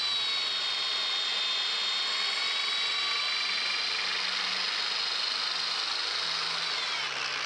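Electric power drill, rigged as a lathe, running steadily at high speed as it spins a PVC pipe held against the jaws of locking pliers; its whine drops in pitch near the end.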